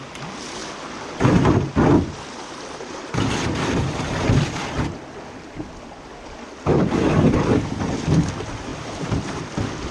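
Aluminum canoe running a rapid: rushing river water with three loud bursts of splashing and wind buffeting the microphone.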